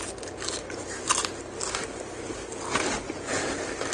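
A person biting and chewing a slice of thin-crust cheese pizza: a series of short, crisp crunches from the crust, the loudest a little over a second in.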